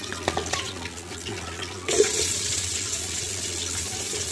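Spices frying quietly in hot oil with a few light clicks, then sliced onions go into the pot about two seconds in and set off a loud, steady sizzle.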